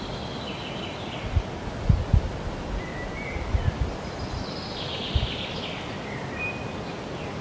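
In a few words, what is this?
bird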